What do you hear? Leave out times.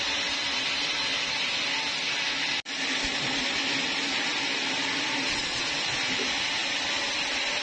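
Log band saw cutting lengthwise through a hardwood log.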